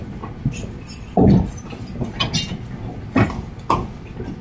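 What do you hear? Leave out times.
Scattered knocks and thumps of students getting up and moving about a classroom, handling chairs and notebooks. There are about five separate knocks.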